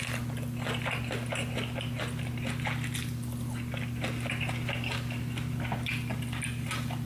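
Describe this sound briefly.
Close-miked wet chewing and biting of buttery seafood boil, a dense run of small smacking and squishing mouth clicks. A steady low hum runs underneath.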